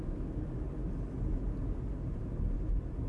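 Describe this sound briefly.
Car driving on a road: a steady low rumble of engine and tyre noise.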